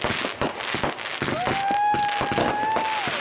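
Backyard consumer fireworks going off, a dense run of crackling pops and bangs. About halfway through, a steady whistle from a whistling firework rises over them, holds for nearly two seconds, and dips in pitch as it ends.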